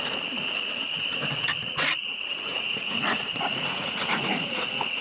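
Two young bluetick coonhounds scuffling and growling as they worry their catch in dry leaves, with sharp rustles and snaps about two seconds in, over a steady high-pitched whine.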